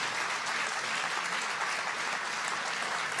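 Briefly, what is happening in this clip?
Audience applauding steadily, a dense patter of many hands clapping in a large hall.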